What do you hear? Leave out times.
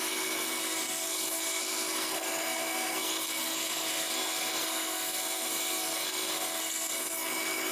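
SawStop 3HP cabinet table saw running and ripping narrow strips of poplar: a steady machine sound with fixed tones and wood-cutting noise.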